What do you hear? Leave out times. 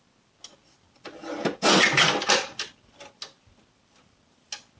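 Paper trimmer cutting card.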